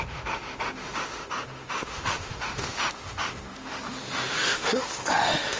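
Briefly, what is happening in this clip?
Pit bull–Dalmatian mix dog panting, a quick run of short breaths.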